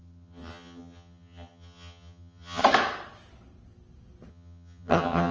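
Wooden boards and a plywood crosscut sled being handled on a table saw with the blade stopped: a loud wooden knock about two and a half seconds in and a longer clattering knock-and-slide near the end, with lighter taps between.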